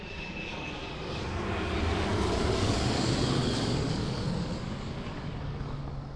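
A rushing, engine-like noise like an aircraft passing: it starts suddenly, builds to a peak about three seconds in, then fades and cuts off at the end.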